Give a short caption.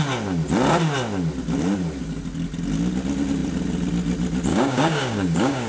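Vintage Japanese motorcycle engine idling.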